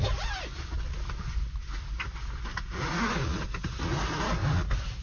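Rustling of the pop-up camper's canvas tent fabric as a window flap is rolled up, over a steady low rumble of wind.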